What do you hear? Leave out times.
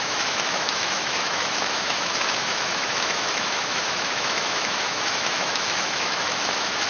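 Heavy rain falling steadily: a dense, even hiss of drops that never lets up.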